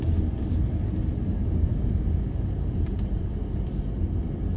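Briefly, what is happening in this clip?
Steady low rumble of a car driving on a paved road, engine and tyre noise heard from inside the cabin, with a few faint ticks.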